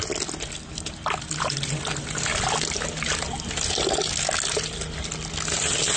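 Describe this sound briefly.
Water sloshing and splashing as a hand stirs and rubs mixed fruit in a tub of washing water.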